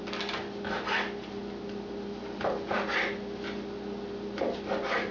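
Chef's knife sawing through a rolled phyllo-pastry log and onto a wooden cutting board: three cuts, each made with two quick back-and-forth strokes, about two seconds apart. A steady low hum runs underneath.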